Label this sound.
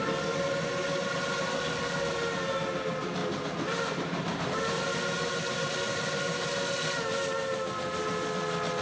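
steam whistle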